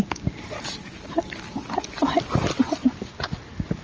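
Shetland sheepdog puppies vocalising as they play: a falling whine right at the start, then several short calls about one and a half to two and a half seconds in, among small scuffling clicks.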